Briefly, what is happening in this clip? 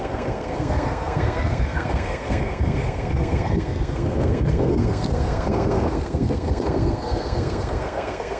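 Wind buffeting a phone's microphone outdoors: a steady low rumble.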